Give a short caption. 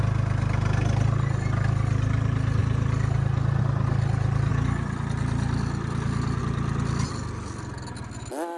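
Swaraj tractor's diesel engine running steadily under load while the tractor spreads heaps of cow-dung manure with a rear blade, heard from the driver's seat.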